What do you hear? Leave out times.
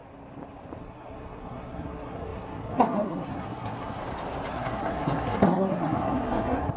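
A 2007 Mack Granite dump truck's 12-litre inline-six diesel running.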